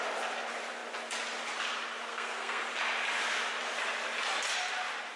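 Ice hockey game play in a rink: a loud, continuous din with a few sharp knocks of stick and puck against the boards, over a steady low hum.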